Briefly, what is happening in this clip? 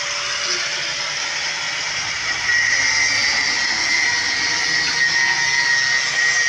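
Angle grinder with an abrasive disc cutting through steel reinforcing bar, a continuous high grinding whine. The motor's pitch and loudness shift a few times as the disc bites into the steel and eases off.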